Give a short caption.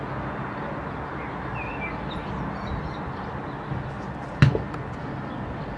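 Small birds chirping a few times over a steady outdoor background hiss.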